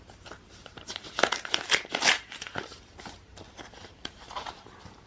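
A paper envelope being torn open by hand, the paper rustling and crackling, with a cluster of sharp rips about halfway through.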